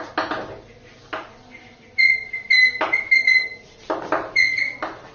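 Chalk writing on a chalkboard: a run of short scratchy strokes, several of them with a thin high squeak as the chalk drags.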